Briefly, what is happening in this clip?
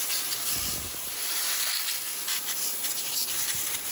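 Hose spray nozzle hissing as a fine jet of water sprays and spatters across orchid leaves, washing scale insects off, with a few low bumps from the nozzle being handled.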